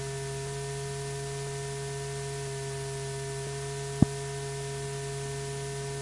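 Steady electrical hum with a faint even hiss from an old film soundtrack, with one sharp click a little over three and a half seconds in.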